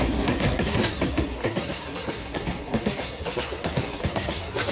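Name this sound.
freight train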